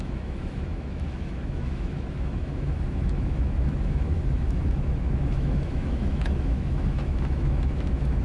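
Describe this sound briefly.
Car driving on a wet road, heard from inside the cabin: a steady low rumble of engine and tyres with a hiss of wet tarmac, with a few faint ticks.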